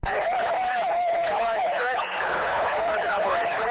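Loud, harsh two-way radio transmission over a fire department scanner. After a short dead gap it keys up with a click, and a voice is nearly buried under heavy static and a wavering whine, too garbled to make out.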